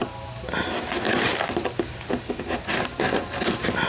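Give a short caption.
A cardboard box being handled and a knife slitting a tape seal on it.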